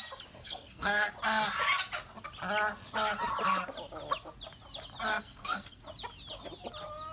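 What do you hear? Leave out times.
Farmyard chickens clucking and calling all at once, with goose calls among them, as the flock feeds.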